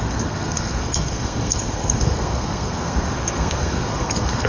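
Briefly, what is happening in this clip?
A raccoon clinging to and working at a hanging metal tube bird feeder: scattered, irregular small clicks and ticks of claws and feeder parts, over a steady low rumble.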